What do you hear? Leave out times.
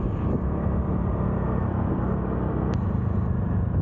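A motorcycle or scooter engine running steadily while riding, mixed with heavy wind rumble on the microphone.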